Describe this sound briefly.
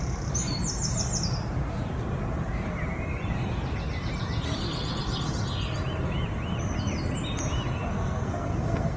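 Common starlings calling.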